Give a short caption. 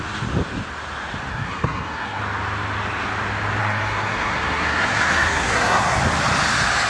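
Gusty wind buffeting the microphone over the steady noise of a twin-engine jet airliner's engines on final approach.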